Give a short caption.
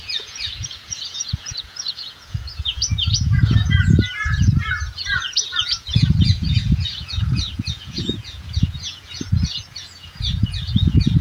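Birds chirping steadily in a dense chorus of short, high calls, with wind rumbling on the microphone in gusts that come and go.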